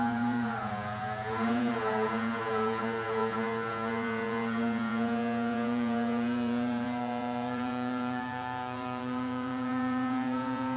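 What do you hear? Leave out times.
2020 Arctic Cat Alpha's CTEC 800 two-stroke twin making a full-throttle dyno pull.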